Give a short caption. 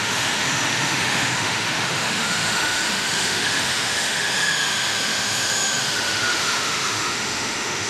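A-10 Thunderbolt II's twin TF34 turbofan engines running on the ground close by: a steady loud jet whine over a broad roar.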